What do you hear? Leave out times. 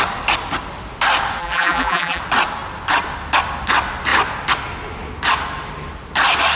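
Ink pen nib scratching across textured watercolour paper in quick, loose strokes: many short scratches in irregular clusters, some in fast runs.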